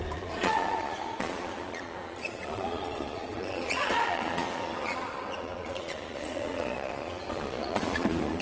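Badminton rally: rackets striking the shuttlecock in sharp hits about a second apart, echoing in a large hall, with voices in the background.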